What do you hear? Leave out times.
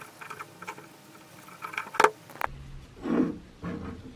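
Metal parts of an old corded drill's gear housing being handled and set down on a wooden workbench: scattered knocks, clinks and rattles in irregular bunches, with quieter rubbing between them.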